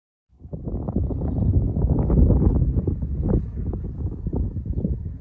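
Wind buffeting the microphone: a low, gusting rumble that starts suddenly about half a second in.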